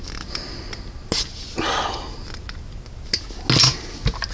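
Small metal clicks and handling noise from needle-nose pliers working a wire spade connector onto a terminal tab, with one sharp clack about three and a half seconds in.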